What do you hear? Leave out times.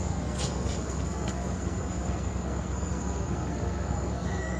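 Passenger train standing at the platform, giving off a steady low rumble and hum.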